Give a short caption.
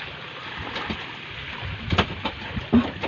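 Steady wash of small waves on the shore.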